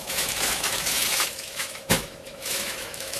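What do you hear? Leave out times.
Clothes rustling and crinkling as they are pulled off wardrobe shelves and handled.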